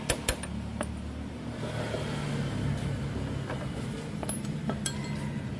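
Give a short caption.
Quick clusters of sharp metal clicks and knocks as a socket is worked on a chain-drive engine's sprocket shaft.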